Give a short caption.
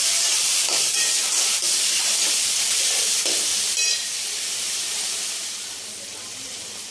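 Potatoes, green peas and spring-onion stalks sizzling in oil in a metal kadai while a steel spatula stirs and scrapes them against the pan.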